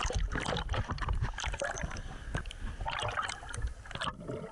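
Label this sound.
water splashing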